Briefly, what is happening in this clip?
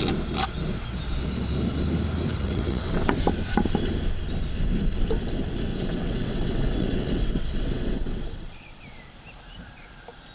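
Kitchen knife chopping a red onion on a wooden board, a quick series of sharp taps over a low rush.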